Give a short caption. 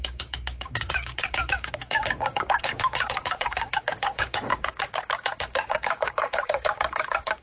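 A fork beating quickly against the inside of a stainless steel bowl.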